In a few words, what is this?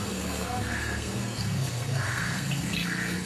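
buzz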